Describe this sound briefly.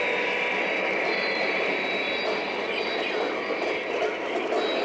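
Lionel O-gauge model freight train rolling past on three-rail track.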